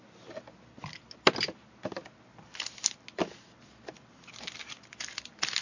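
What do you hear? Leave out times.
Foil trading-card pack wrappers crinkling and tearing as the packs are handled, with sharp clicks and taps as they are set down.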